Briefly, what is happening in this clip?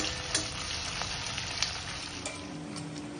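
Whole spices and sliced onions sizzling as they fry in hot oil in a stainless steel kadai, stirred with a spatula that scrapes and clacks against the pan.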